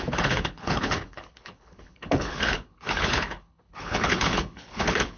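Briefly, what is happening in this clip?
Ratchet wrench clicking as a bolt is undone.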